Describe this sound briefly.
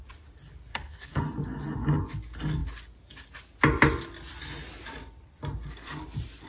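Rusty Dana 30 front axle shaft being slid out of the axle tube: metal scraping and rubbing, with a few knocks.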